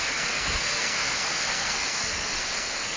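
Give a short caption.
The Kibune River's mountain stream rushing and tumbling over rocks and a small cascade.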